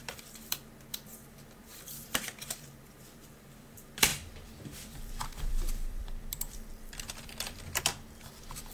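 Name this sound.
plastic sleeve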